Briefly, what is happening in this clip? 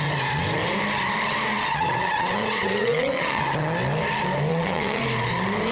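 BMW E30 drift car's engine revving hard, its pitch rising and falling over and over as the throttle is worked, while the rear tyres squeal continuously as the car slides in circles.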